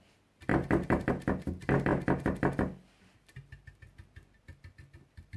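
Stiff paintbrush dabbed rapidly onto a pressed-metal number plate, stippling on a rust effect: a quick run of knocks, about six or seven a second, for a couple of seconds, then a lighter, quieter run of taps.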